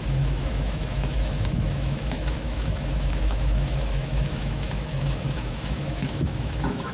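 Salmon steaks sizzling on a grill grate over open flames, with scattered short pops and crackles over a steady low rumble.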